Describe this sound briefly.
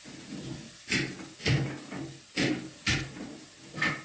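A wooden rolling pin rumbling back and forth over lahmacun dough on a table, broken by a series of sharp knocks as the pin and hands strike the tabletop while the dough is flattened.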